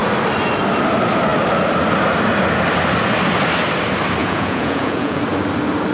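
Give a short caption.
Freight train of loaded ethanol tank cars rolling past: a steady, loud rumble of steel wheels on rail, with repeated clicks and short faint high-pitched wheel squeals.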